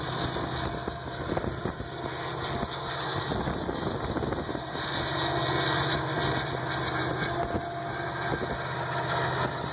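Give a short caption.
Diesel freight locomotive running steadily as it rolls slowly past, shoving a train of hopper cars: a constant low engine drone over the rumble of the moving train.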